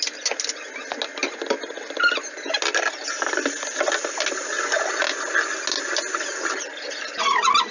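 Metal box grater scraping and knocking on a wooden cutting board, with many short clicks and scratchy rasps as it is handled. Near the end, hands squeeze wet grated vegetable in a plastic bowl.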